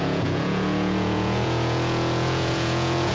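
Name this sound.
truck engine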